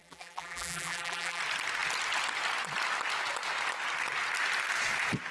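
Audience applauding, the clapping starting about half a second in and then holding steady.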